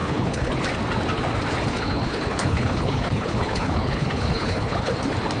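Steady wind buffeting the microphone, with irregular sharp clicks and ticks scattered through it.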